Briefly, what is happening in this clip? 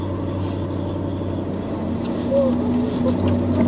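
Truck engine running at a steady idle, heard from inside the cab, with a low hum that swells a little now and then.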